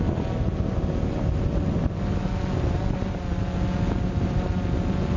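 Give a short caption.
DJI Phantom FC40 quadcopter's electric motors and propellers whirring in flight, heard from the drone itself. The whine wavers up and down in pitch as the motor speeds change, over a rushing low noise, with a steady thin high whistle on top.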